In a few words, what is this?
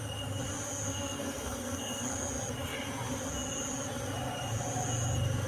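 insect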